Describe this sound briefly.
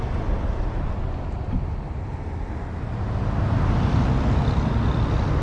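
Heavy diesel semi-trucks passing one after another amid road traffic, engines running and tyres on the road.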